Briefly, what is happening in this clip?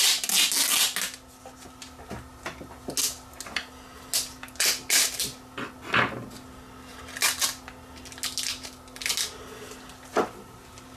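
Hands working clear adhesive tape over a foil shield in a plastic case.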